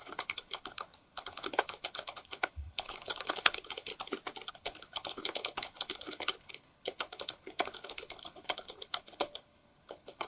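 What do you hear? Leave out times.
Fast, continuous touch-typing on a Waycos Thinkway Toche RGB full-size mechanical keyboard with Cherry MX Silent Red switches and thick sound-damping foam inside. It is a dense patter of keystrokes, broken by a few short pauses between bursts.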